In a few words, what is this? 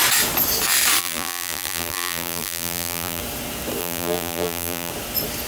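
rustling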